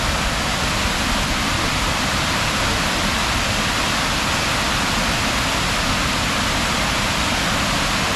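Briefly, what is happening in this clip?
Waterfall rushing steadily: a constant, unbroken noise of falling water.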